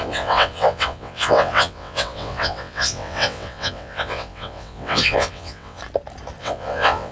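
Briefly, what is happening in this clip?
Two people chewing and biting into pizza slices close to the microphone.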